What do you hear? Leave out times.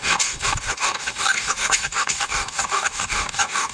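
Hand saw cutting through a green bamboo culm, in quick back-and-forth strokes.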